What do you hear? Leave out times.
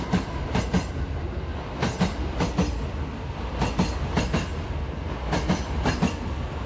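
A JR West 683 series electric multiple-unit train pulling out past the platform, picking up speed. Its wheels click over the rail joints more and more often and louder, over a steady deep rumble.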